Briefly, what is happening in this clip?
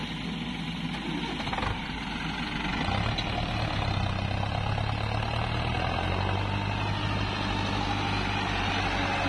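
Diesel tractor engines and a hydraulic excavator running steadily.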